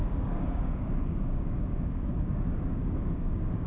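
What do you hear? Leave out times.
A car driving at steady speed, heard from inside the cabin: a constant low rumble of engine and tyre noise on the asphalt.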